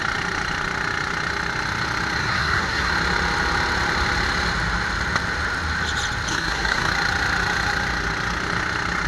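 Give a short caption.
Rental go-kart engine running under load on track, its pitch rising and falling as the kart speeds up and slows through corners.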